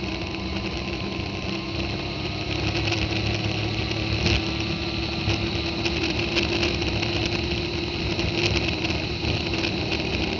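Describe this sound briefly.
Motorcycle engine running steadily under way, mixed with wind and road noise.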